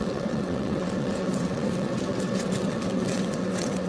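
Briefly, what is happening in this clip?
Steady, even hum of a car idling, heard from inside the cabin.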